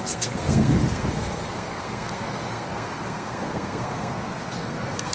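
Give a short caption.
Fingertips rubbing soil off a freshly dug Roosevelt dime.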